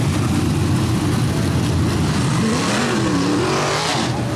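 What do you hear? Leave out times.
Dirt-track modified race car engines running as the cars circle the track.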